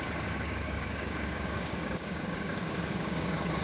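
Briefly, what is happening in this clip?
KAI diesel-electric locomotive departing with a passenger train, its engine running steadily as it pulls past close by.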